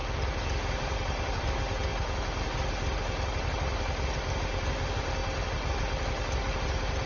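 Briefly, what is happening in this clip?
Tractor engine idling steadily and evenly, with a constant low rumble and a steady hum over it.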